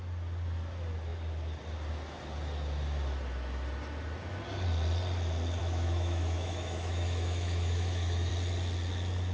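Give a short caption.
Heavy diesel trucks passing on a hill climb, with a deep engine rumble that swells and fades.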